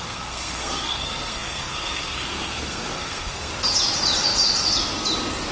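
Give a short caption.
Small songbirds singing.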